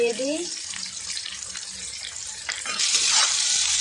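Sliced onions sizzling in hot oil in a wok while a steel spatula scrapes and stirs them; the sizzle steps up and stays louder from about three seconds in.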